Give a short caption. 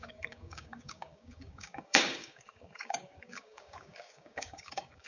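German Shepherd chewing and crunching on a bone, an irregular run of sharp crunches with a few much louder cracks.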